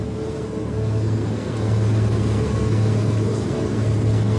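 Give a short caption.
Waterbus passenger ferry's engines running steadily under way.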